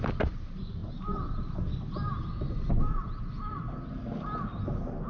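A crow cawing over and over in short calls in the background. A single dull thump about two and a half seconds in is the loudest sound, with a couple of light clicks near the start.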